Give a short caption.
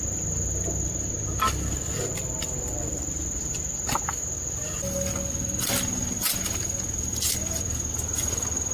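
Steady, high-pitched insect trilling that runs unbroken.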